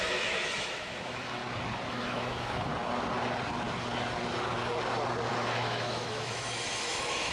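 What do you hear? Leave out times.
Embraer E195 airliner's twin turbofan jet engines running at low power on the ground, a steady rushing drone.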